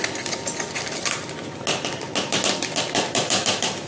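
Paper pudding-powder sachets rustling and crinkling in the hands as the powder is shaken out into a pot of milk, with a run of quick, crisp crackles from about two seconds in.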